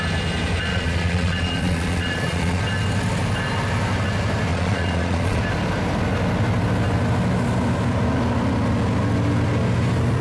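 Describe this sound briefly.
Virginia Railway Express MP36PH-3C diesel locomotive passing at close range as its commuter train pulls into the station, the engine running with a steady low drone.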